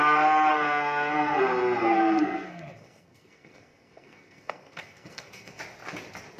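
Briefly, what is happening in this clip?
Cattle mooing: two long moos.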